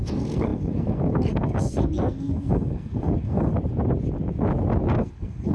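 Wind buffeting the microphone in loud, uneven gusts, with indistinct voices under it.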